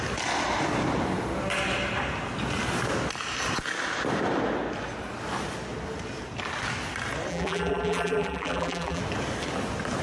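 Hockey skate blades scraping and carving on the ice in several short swells, with a sharp crack about three and a half seconds in, the loudest sound, and a lighter one half a second after.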